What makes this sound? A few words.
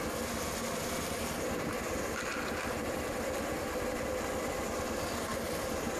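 machine hum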